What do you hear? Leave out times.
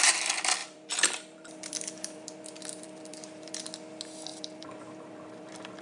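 Light clinks and taps on a glass mug as something is dropped into the water and stirred with a wooden stick, over a steady low hum.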